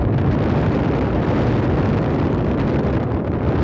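Steady rush of wind buffeting the microphone of a camera on a moving motorcycle, with the motorcycle's engine and road noise beneath it.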